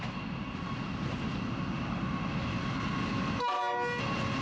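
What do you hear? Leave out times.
Pacific National NR-class GE diesel-electric locomotives hauling a container freight train, growing steadily louder as they approach.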